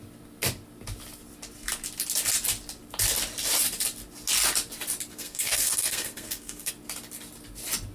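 Foil trading-card pack wrappers being torn open and crinkled in the hands, in irregular crackling bursts that are loudest in the middle, after a single sharp click about half a second in.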